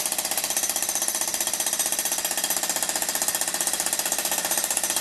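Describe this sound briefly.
Corded electric jackhammer breaking up stone pool coping, running in bursts.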